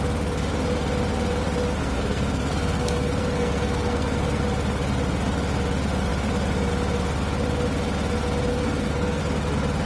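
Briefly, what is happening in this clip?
A small tractor's engine running steadily while pulling a three-point disc harrow through soft ground.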